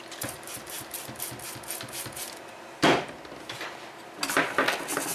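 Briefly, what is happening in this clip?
Toothbrush scrubbing the solder side of a power-supply circuit board.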